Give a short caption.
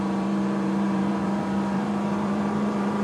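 Pickup drill truck's engine running hard at steady high revs as the truck drives the drill course, holding one pitch.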